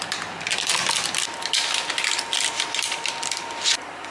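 Rapid run of sharp mechanical clicks from oven controls being turned and pressed, as the oven's fan keeps running after being switched off; the clicking stops about three and a half seconds in.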